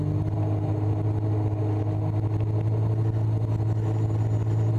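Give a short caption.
Sea-Doo personal watercraft engine running steadily under way, a loud constant drone.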